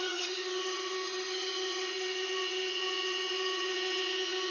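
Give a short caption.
Rotary tool in a Dremel Workstation drill-press stand running with a steady high whine.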